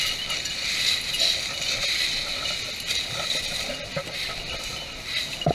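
Steady rustling of dry brush and fallen leaves as a hunter walks through the cover. Near the end come two sharp clicks in quick succession, the loudest sounds.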